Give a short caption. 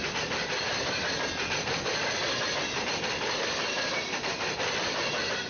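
Freight train of steel coal gondolas rolling past close by. It makes a steady, loud rumble of wheels on rail, with a clickety-clack over the rail joints.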